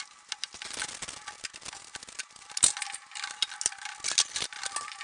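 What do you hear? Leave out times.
Canister vacuum cleaner running, a steady hiss with a high whine.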